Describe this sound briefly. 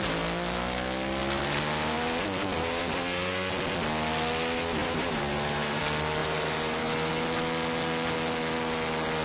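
Racing motorcycle engine at race pace, heard from an onboard camera, revving up through the gears and falling away again and again as the bike brakes and accelerates through corners.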